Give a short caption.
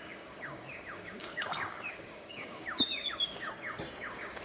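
Superb lyrebird singing a long, varied string of mimicked calls.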